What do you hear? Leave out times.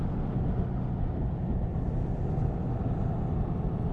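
Yamaha MT-07's 689 cc parallel-twin engine running under way, its pitch rising and falling with the throttle.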